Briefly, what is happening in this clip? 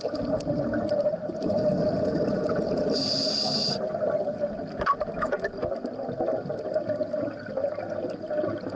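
Scuba diver breathing through a regulator underwater.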